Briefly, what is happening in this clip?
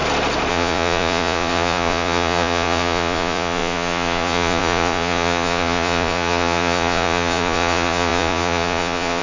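Portable band sawmill running, the engine drone steady under the high hiss of the band blade cutting through a log.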